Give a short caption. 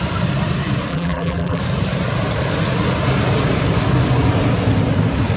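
Steady outdoor background noise: a low rumble with hiss and no distinct monkey calls.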